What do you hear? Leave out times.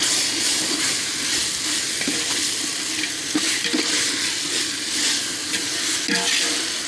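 Onions, green chillies and ginger-garlic paste frying in hot oil in a pot, sizzling while being stirred, with scattered knocks of the stirring utensil against the pot.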